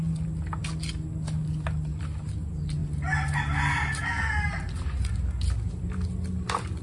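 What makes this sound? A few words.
rooster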